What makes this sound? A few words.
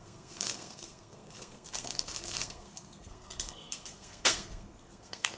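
plastic bag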